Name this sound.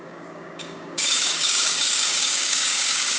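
impact wrench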